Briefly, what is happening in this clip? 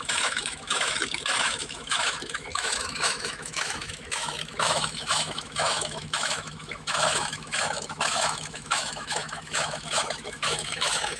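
Air-lifted water and compressed air gushing from a borewell discharge pipe.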